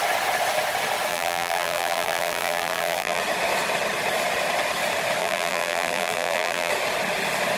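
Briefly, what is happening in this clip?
Horizontal band sawmill running.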